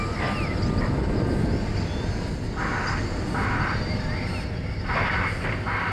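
Small electric RC plane's motor and propeller running as it flies past and climbs away: a faint steady whine over low rumbling noise, with four short bursts of noise in the middle and near the end.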